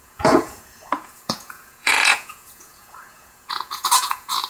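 A small plastic bottle knocked down onto a wooden desk, a few light handling clicks, and a louder rustle as a bottle is picked up. Then a pump spray bottle of superglue accelerator squirts several short hisses in quick succession onto the glued joint to set the glue.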